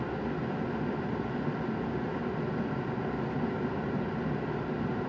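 Steady rain falling on a pickup truck's roof, heard from inside the cab as an even, unbroken hiss.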